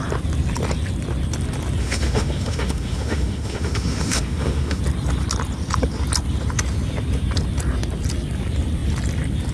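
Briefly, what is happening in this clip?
Close-miked chewing and tearing of crunchy boiled pig's head meat, with many short crackles and clicks over a steady low rumble.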